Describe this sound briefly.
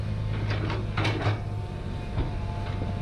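Diesel engines of a Komatsu excavator and a six-wheel dump truck running, with sharp clanks and knocks throughout.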